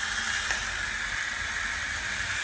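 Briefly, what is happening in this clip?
Toy remote-control helicopter's small electric motor whining and its rotor blades whirring steadily.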